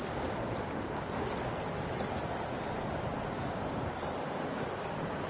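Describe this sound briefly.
Fast river current rushing past a canoe hull, with wind buffeting the microphone.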